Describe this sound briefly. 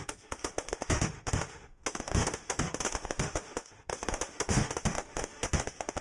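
Near-continuous rifle fire from a firing line, including a .308 M1A SOCOM II semi-automatic rifle close by, mixed with reactive explosive targets detonating downrange. Shots and booms overlap into a dense crackle, broken only by a few short lulls.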